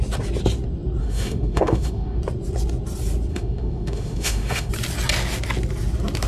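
Grimoire pages being handled and turned: scattered soft paper rustles and light taps over a faint low hum.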